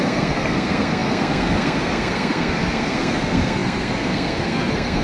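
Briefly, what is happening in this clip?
Rough ocean surf breaking on the beach, a steady, even rush of white water with no distinct crashes standing out.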